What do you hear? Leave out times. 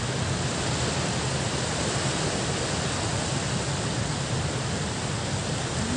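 Steady rushing noise of wind and water at the shoreline.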